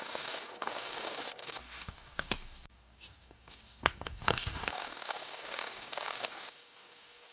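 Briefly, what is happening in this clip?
A wooden tool handle being rubbed and scraped by hand.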